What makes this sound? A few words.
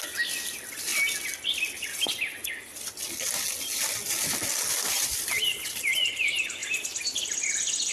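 rustling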